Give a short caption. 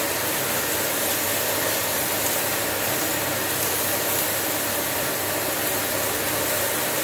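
Cooker extractor fan running steadily with a hum, over pork frying in a wok.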